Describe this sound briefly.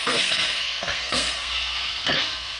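Holy basil and grilled pork neck stir-frying in a hot wok: a steady sizzle.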